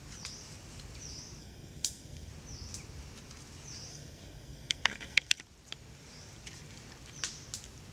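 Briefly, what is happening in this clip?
Spoon and hands stuffing a filling into long eggplants, heard as scattered sharp clicks and taps.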